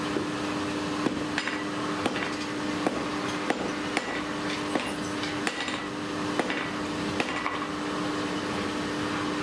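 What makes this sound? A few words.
hammer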